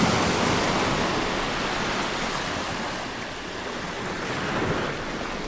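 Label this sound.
sea waves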